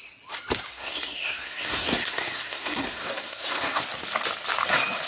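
Footsteps through dry leaf litter, with leaves and stems rustling as undergrowth is pushed aside, in irregular steps and crackles. A thin steady high-pitched tone runs behind.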